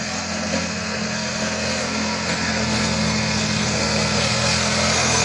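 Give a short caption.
Farmtrac 65 diesel tractor engine running steadily under heavy load while pulling a trolley fully loaded with logs.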